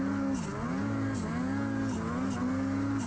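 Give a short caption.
Ski-Doo Gen 5 Turbo R snowmobile's turbocharged two-stroke engine running hard.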